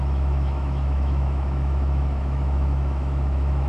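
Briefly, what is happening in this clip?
Diesel engine of a Bobcat T180 compact track loader running.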